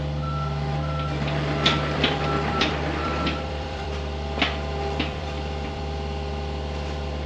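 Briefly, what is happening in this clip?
Diesel excavator running steadily with a whine over the engine drone, while it works the sand with scattered knocks and clanks.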